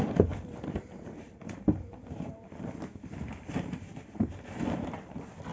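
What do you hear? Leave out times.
Hands kneading and pressing a lump of yeast bread dough on a flour-covered surface: irregular soft thumps and sticky squelching, with rustling from the flour.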